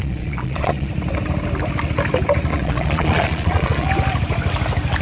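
A small engine running steadily with a low, even throb, with water splashing lightly and a few sharp knocks over it.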